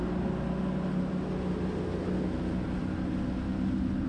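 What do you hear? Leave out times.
Bass boat's outboard motor running at speed, with loud wind rush on the microphone.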